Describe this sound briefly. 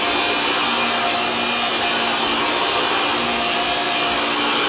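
Shark Lift-Away upright vacuum running steadily, with an even motor whine and a faint hum, while it is pushed over carpet.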